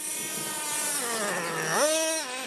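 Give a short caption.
Radio-controlled monster truck's motor revving up and down over and over as it is driven, its pitch sweeping high and low.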